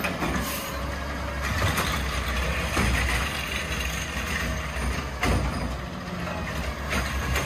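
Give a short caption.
McNeilus ZR automated side-loader garbage truck working curbside carts: the diesel engine runs steadily while the hydraulic arm whines, with repeated knocks and bangs as carts are gripped, lifted and dumped into the hopper, and air-brake hisses.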